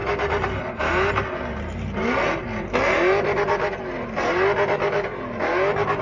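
Burnout car's V8 engine revving hard over and over, its pitch rising and falling roughly every second and a half.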